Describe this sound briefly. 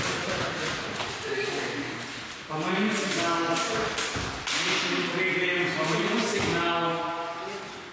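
Indistinct chatter of several students' voices, broken by a few irregular thumps of volleyballs hitting the gym floor.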